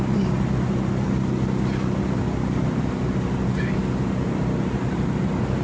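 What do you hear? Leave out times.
Steady low mechanical hum, like room ventilation machinery, with a few faint light clicks.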